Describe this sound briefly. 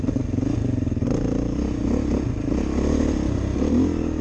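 Beta 430RR dirt bike's single-cylinder four-stroke engine being ridden on a dirt trail, its pitch repeatedly rising and falling as the throttle is opened and closed through the gears. Light clattering from the bike runs underneath.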